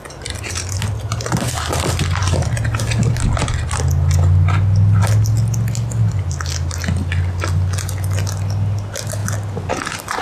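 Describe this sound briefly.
Sulphur-crested cockatoos cracking seed in their beaks.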